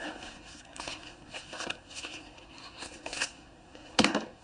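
Packaging being handled as a bike computer mount is pulled from its cardboard backing card and plastic wrap: short, irregular rustles and clicks, with a sharper click a little after three seconds and another just past four.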